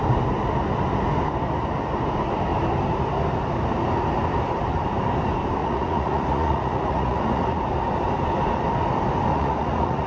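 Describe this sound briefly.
Sotetsu 20000 series electric train running, heard inside the passenger car.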